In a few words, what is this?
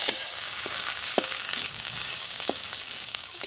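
frying food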